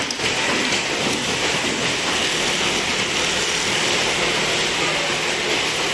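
Industrial sewing machines running steadily, a dense, even mechanical clatter.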